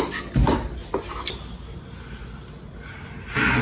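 Kitchen handling sounds: a few light clicks and knocks of utensils and a mixing bowl, with one loud dull thump about half a second in.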